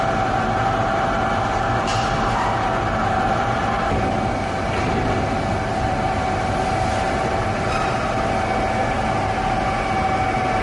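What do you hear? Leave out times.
Curved slat-type airport baggage conveyor running: a steady mechanical rumble with a constant whine, and a few faint clicks.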